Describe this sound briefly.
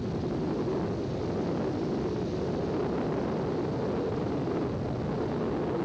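Steady low rumble of a vehicle's engine and tyres heard from aboard as it drives along a paved road.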